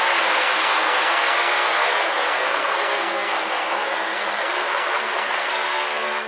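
A tractor-pulling vehicle with a red hot-rod car body running its engine flat out as it drags a weight-transfer sled down the track, a loud, steady, dense engine sound. It eases a little partway through and cuts off suddenly near the end, giving way to a quieter engine sound.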